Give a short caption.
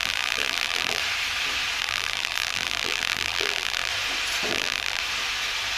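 Spiced potatoes frying in oil in a kadhai, giving a steady sizzle while handfuls of shredded cabbage are dropped on top, with a few soft rustles and knocks.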